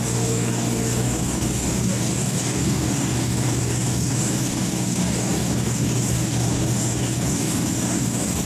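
Vessel's diesel engines running steadily, a loud, even drone with a constant low hum and a hiss over it.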